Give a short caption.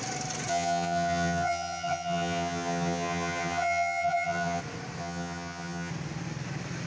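A curved horn trumpet blown in steady single-pitch blasts: two short toots.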